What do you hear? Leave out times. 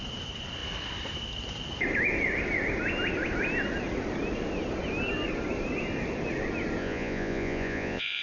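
Spliced nature-sound soundtrack that cuts abruptly between segments.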